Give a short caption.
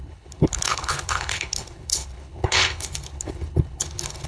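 Kitchen handling noises: irregular runs of short crinkling, tearing and scraping sounds with a few sharp taps.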